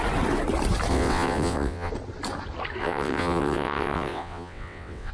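Shallow stream water sloshing and splashing in two uneven surges, with small clicks and knocks.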